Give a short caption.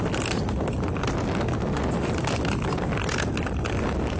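Skating on black lake ice: a steady rush of wind on the microphone as the camera moves across the ice.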